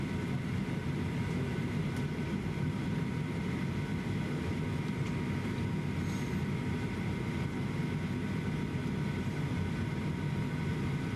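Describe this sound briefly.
Steady cabin noise inside a Boeing 737-800 during pushback: a constant low rumble with a thin, steady high whine over it.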